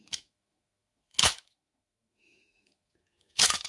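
Brass clock movement's mainspring being let down through a grooved wooden stick on the winding arbor: a light click, then two loud, sharp clacks about two seconds apart, the last and loudest near the end as the stick spins and the spring's tension runs out.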